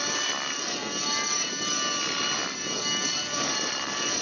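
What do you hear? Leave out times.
Align 50 Hyper nitro engine and rotors of a T-Rex 600N RC helicopter running at high power through hard 3D aerobatics. A governor holds the note near steady, with brief wavers as the load changes.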